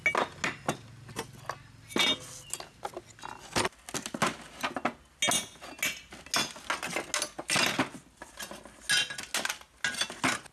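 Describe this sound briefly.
Hand tools and metal parts clinking, tapping and knocking in irregular sharp strikes, some ringing briefly.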